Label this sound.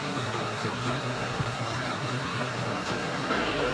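ship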